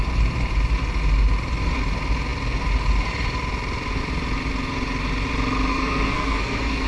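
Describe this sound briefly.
BMW G 310 GS's single-cylinder engine running while riding.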